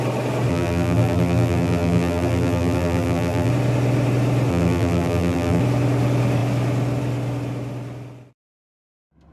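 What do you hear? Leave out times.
Arbos 125 combine harvester's Perkins six-cylinder diesel engine running steadily at working speed while its unloading auger pours wheat into a trailer.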